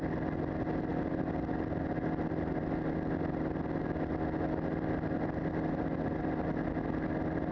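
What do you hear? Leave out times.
Powered parachute's engine and propeller running steadily at cruise power in flight, heard close up from the cart.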